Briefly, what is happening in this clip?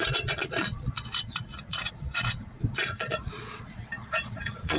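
Short metallic clinks and rattles as the bolts on a diesel engine's individual rocker cover are loosened with a hex key and the cover is worked free of the cylinder head. The clinks come irregularly throughout, with a low steady hum underneath.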